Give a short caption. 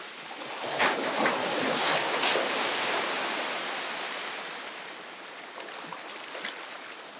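Ocean waves breaking on the beach. Each wave swells into a rush of surf and washes back.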